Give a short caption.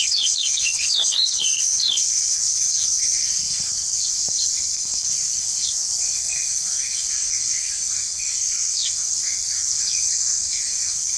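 Yellow white-eyes (kecial kuning) chirping.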